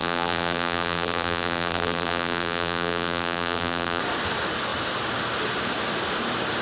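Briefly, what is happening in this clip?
Steady hiss of falling water across the platform and tracks.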